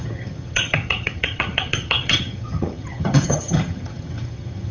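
Kittens scrambling after a tossed toy on a hardwood floor: a quick run of about ten light, sharp clicks over a second and a half, then a brief soft scuffle a little past the middle.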